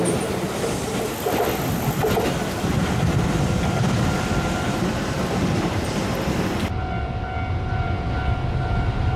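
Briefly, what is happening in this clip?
Electric commuter train running past on curved track, its wheels clicking rhythmically over the rail joints.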